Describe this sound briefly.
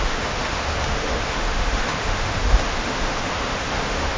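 Steady rushing noise.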